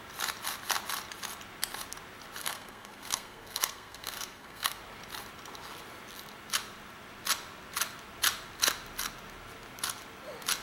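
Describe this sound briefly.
White plastic gear cube puzzle turned by hand, its gear teeth clicking as the faces rotate.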